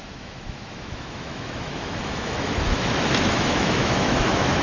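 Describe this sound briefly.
Ocean surf breaking and washing in, a steady rushing noise, with wind buffeting the microphone.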